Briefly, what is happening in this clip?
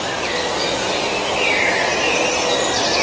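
Tropical forest ambience: many birds chirping and calling over a steady background hiss.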